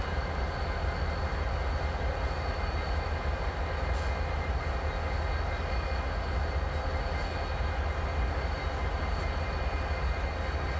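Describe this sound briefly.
Several BNSF diesel-electric locomotives pulling a double-stack container train, approaching with a steady, loud rumble that holds without a break.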